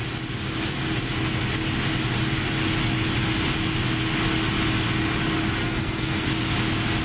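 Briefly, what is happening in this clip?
Steady loud whine and rumble of airliner ramp machinery at a parked Boeing 787-8, with a constant low hum.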